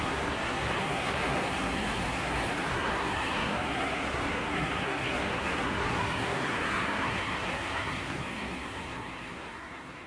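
Sea surf breaking and washing onto a pebble beach, a steady rumbling wash of waves that fades out over the last few seconds.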